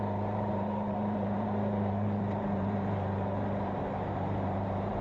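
A vehicle engine running at a steady, even pitch, a constant hum over a background of rushing noise.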